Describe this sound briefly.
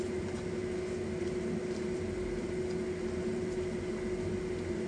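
A steady mechanical hum with one constant mid tone, over lumpia shanghai (spring rolls) deep-frying in a pan of oil, with scattered light crackles and clicks.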